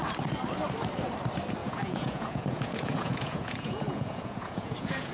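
Hoofbeats of a horse cantering over a sand arena surface, coming down off a fence and carrying on around the course. The thudding is loudest in the first half and eases later on.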